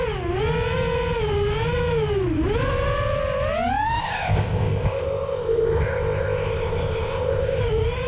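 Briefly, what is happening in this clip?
FPV quadcopter's brushless motors and propellers whining, the pitch dipping and climbing with the throttle as it swoops.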